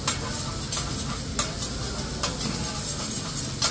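Food sizzling on a hot steel hibachi griddle, with about five sharp, irregular clicks of a metal spatula striking the griddle top.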